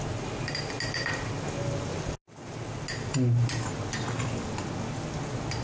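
Steel spoon clinking against a ridged glass bowl and a steel kadai as ground spices are scooped and tipped in: a quick run of three clinks about half a second in, then more scattered single clinks. The sound cuts out for a moment near the middle.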